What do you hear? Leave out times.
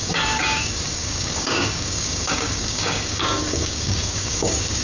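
Chopped chilies, garlic and onion sizzling in hot oil in a wok, with a steady hiss. A wooden spatula scrapes and knocks against the wok now and then as they are stir-fried.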